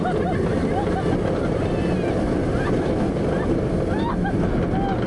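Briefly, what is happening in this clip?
Inverted roller coaster train running through its circuit at speed, with a loud steady rush of wind over the microphone and the rumble of the train. Riders give short, often rising yells and screams throughout.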